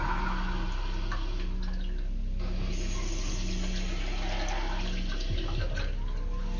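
Water running from a bathroom tap into a sink as hands are washed under it, over a low steady hum.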